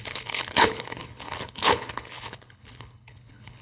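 A 1990 Pro Set football card wax pack being torn open: the paper wrapper crinkles, with two sharp rips about a second in and just before two seconds, then the sound dies down.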